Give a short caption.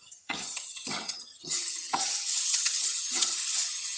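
Spatula stirring capsicum and green peas sizzling in a metal frying pan, with repeated scrapes and knocks against the pan.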